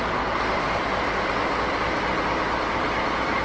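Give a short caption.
DD16 diesel locomotive's V12 diesel engine running at a standstill with a steady low throb.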